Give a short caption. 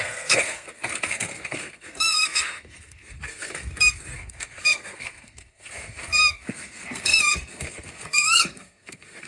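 Rubber chicken squeak toy squeaking about a dozen times, each a short squeak that rises and falls in pitch, as a husky bites it through its gift wrapping. Quieter crinkling of the wrapping paper in between.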